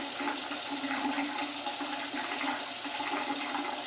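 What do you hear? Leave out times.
Water running steadily in a kitchen sink and going down the drain, a continuous rush with a couple of steady humming tones in it.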